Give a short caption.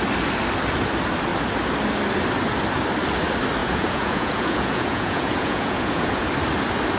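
River rapids rushing over rocks: a steady, even roar of white water.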